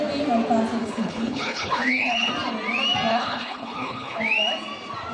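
Spectators cheering and shouting for swimmers in a race. From about one and a half seconds in, a run of loud, high-pitched shouts rises and falls in pitch over a constant crowd noise.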